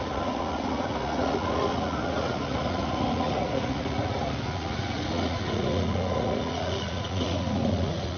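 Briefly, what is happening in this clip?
Krash 50CAL Footrocket stand-up jet ski engine running, its pitch rising and falling unevenly as the rider works the throttle, over a steady low hum.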